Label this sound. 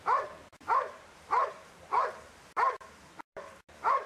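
dog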